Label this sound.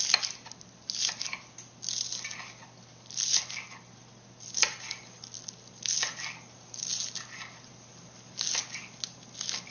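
knife chopping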